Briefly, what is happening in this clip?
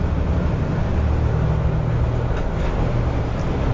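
Volvo 9600 multi-axle sleeper coach under way on the highway, heard from inside the cabin: a steady low diesel engine drone with tyre and road noise.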